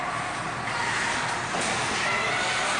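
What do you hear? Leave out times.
Sound of an ice hockey game in an indoor rink: spectators' voices and calls over a steady wash of arena noise, broken by sharp clacks and scrapes of sticks, puck and skates on the ice.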